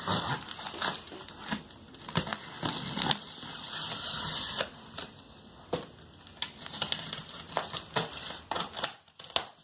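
Pocket knife slitting packing tape on a cardboard shipping box, with the cardboard flaps scraping and crackling in irregular strokes and sharp ticks.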